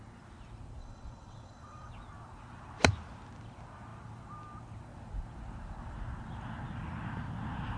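Lob wedge striking a golf ball once, a single sharp click about a third of the way in, over a low outdoor rumble. A soft thud follows about five seconds in, with a few faint short chirps scattered through.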